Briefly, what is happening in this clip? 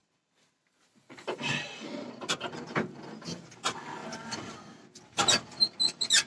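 Rustling and scraping of hands and alfalfa debris in a hay baler's metal bale chamber.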